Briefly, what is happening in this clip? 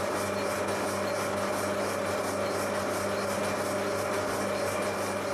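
Steady hum and rushing noise from workshop machinery in a paint-mixing room, running without change.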